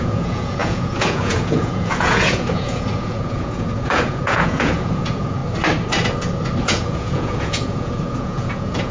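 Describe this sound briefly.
Irregular clicks, taps and light knocks from handling and fitting together the metal-framed stained-glass panels of a billiard light fixture, with a couple of brief scraping rubs as panels shift against each other.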